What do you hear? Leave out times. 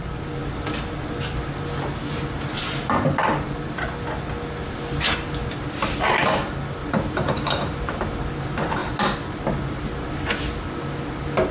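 Steel and aluminium engine parts clinking and knocking as pistons, wrist pins and connecting rods are handled in a piston pin-setting fixture on a workbench: irregular metal clanks.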